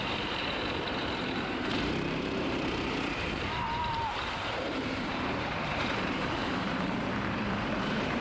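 Four Predator 212 single-cylinder four-stroke engines on an all-wheel-drive go-kart running hard under load while driving, their pitch rising and falling with the throttle. Heard from a camera mounted on the kart.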